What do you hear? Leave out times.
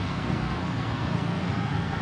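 Jet engines of an Airbus A320neo (CFM LEAP-1A turbofans) climbing out overhead.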